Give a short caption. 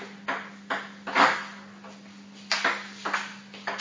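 Table tennis rally: a celluloid-type ping-pong ball clicking sharply off paddles and the tabletop in quick runs of hits with short pauses between rallies.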